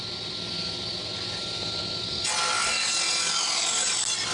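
DeWalt table saw running at speed with a steady motor whine. From about two and a half seconds in, its blade cuts through a piece of wood pushed along by a push block, and the sound turns brighter and louder.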